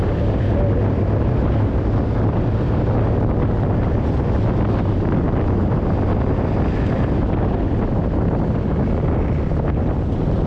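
Wind rushing and buffeting over the microphone of a handlebar-mounted action camera on a moving motorcycle, steady throughout, with the motorcycle's engine running at a steady cruise underneath.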